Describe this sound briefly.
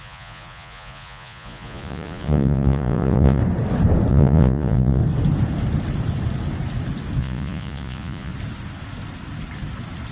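Steady rain falling.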